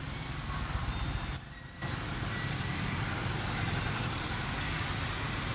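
Steady low rumble of road traffic, with a brief lull about one and a half seconds in and a faint short high beep just after two seconds.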